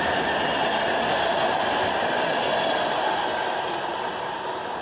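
PKP Intercity passenger coaches rolling past on the track, a steady rush of wheels on rails that eases off toward the end as the last coach moves away.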